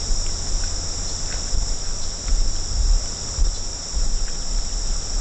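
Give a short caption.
Steady high-pitched insect chorus of crickets trilling without pause, over a low wind rumble on the microphone.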